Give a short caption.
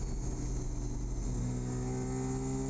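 Mazda RX-7's bridge-ported 12A two-rotor rotary engine running under load while driving, heard from inside the cabin. The engine note climbs in pitch through each gear and drops back at the shifts, several times over.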